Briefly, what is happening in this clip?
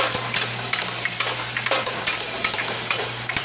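Automated packet-handling conveyor machine running: a steady low hum under a dense, continuous rattle of fast clicks from its moving parts and actuators.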